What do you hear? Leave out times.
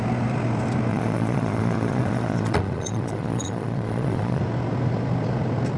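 Metal lathe running steadily with a low hum from its motor and drive as a long steel rod turns in the three-jaw chuck.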